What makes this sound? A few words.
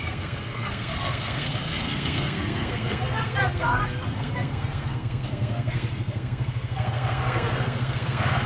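jeepney engine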